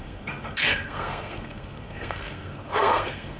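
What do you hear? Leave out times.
A man breathing hard after a set of barbell squats.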